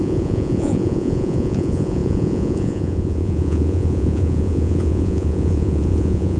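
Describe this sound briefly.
Airliner cabin noise from a window seat during the climb after takeoff: a steady, loud rumble of jet engines and airflow.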